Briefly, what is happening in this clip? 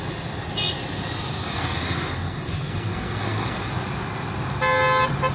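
Highway traffic noise with a steady engine hum.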